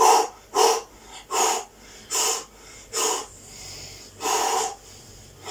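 A man breathing out hard in time with his crunches: six short forceful breaths at about one a second, the last one a little longer.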